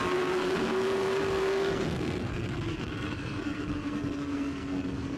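Inline-four superbike engine running at a held throttle. Its note climbs slightly, then eases off about one and a half seconds in and sags slowly in pitch.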